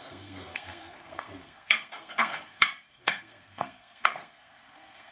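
Sharp clacking knocks, about two a second for a couple of seconds, from a wooden pole tamping hot stones down into a gutted marmot carcass.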